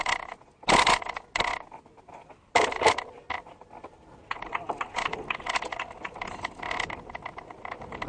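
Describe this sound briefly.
Mountain bike being wheeled by hand: irregular clicks and clacks from the bike.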